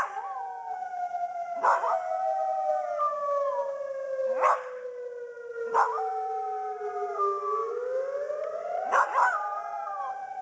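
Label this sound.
siren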